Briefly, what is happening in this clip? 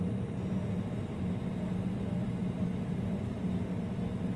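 Steady cabin noise of an airliner in flight, heard from inside the passenger cabin: an even rush of engines and airflow with a low hum.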